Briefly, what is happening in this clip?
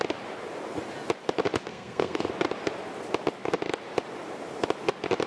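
Fireworks display.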